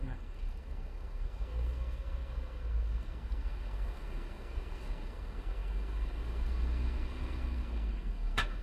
lockerer kanaldeckel auf dem fussgänger trottoir, verkehrslärm, gesprächfetzen und schritte, nachmittags mit böigen winden
soundmap nrw: social ambiences/ listen to the people - in & outdoor nearfield recordings